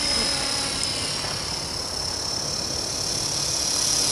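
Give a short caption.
KDS 450 electric radio-controlled helicopter in flight.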